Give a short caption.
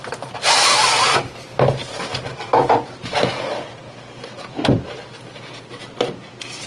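Unboxing handling noise: a cardboard knife box slid and opened, rubbing and scraping, with plastic wrap crinkling as a chef knife is unwrapped, and scattered taps and knocks of the box and lid.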